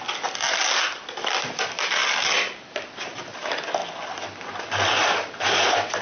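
Hook-and-loop fastener on a padded ankle holster's strap being peeled apart, several short rasping tears: three in the first three seconds and two more near the end.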